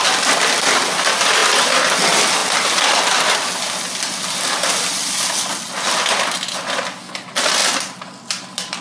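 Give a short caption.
Small hard twist pretzels poured from plastic bags into an aluminium foil pan: a dry, clicking rattle with the bags crinkling.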